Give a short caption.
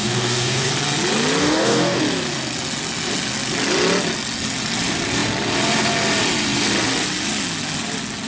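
Several demolition derby cars' engines revving hard together, each rising and falling in pitch again and again as the cars push against one another.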